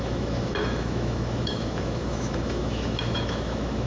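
A few faint clinks of a knife and fork against a plate as a loaf of banana bread is cut, spread out through the stretch, over a faint steady low hum.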